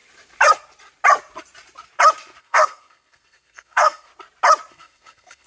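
A puppy barking six times: short, sharp barks in three pairs, each pair about a second and a half after the last.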